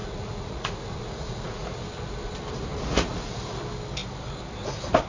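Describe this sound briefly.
A steady low hum with a few sharp creaks and knocks as a man shifts his weight on a large latex balloon on a bed.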